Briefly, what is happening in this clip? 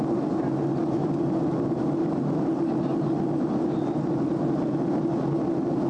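Steady noise of a Boeing 767-300ER's jet engines and slipstream, heard from inside the passenger cabin in flight.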